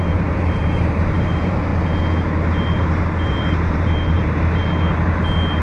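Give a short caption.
A construction machine's reversing alarm beeping at an even pace on one high tone, over the steady drone of heavy diesel machinery running.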